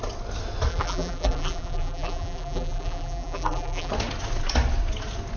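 Close mouth sounds of eating rice by hand: wet chewing and lip smacks, with fingers mixing rice on steel plates, as scattered soft clicks. A faint steady hum runs underneath.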